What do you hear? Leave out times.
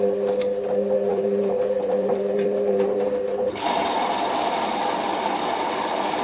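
Hoover Optima OPH714D washing machine in its load-sensing phase: the drum motor hums steadily as it turns the drum.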